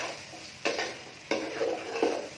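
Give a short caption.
A metal spatula stirring and turning raw rice through meat and oil in an aluminium pot, in a run of uneven scraping strokes against the pot.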